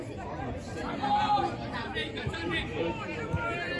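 Indistinct voices of people around a football pitch, talking and calling out, with one voice louder about a second in.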